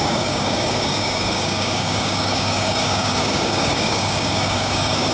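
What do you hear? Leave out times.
A 1957 Hoover Constellation model 822 canister vacuum cleaner running steadily while its floor nozzle is pushed over carpet.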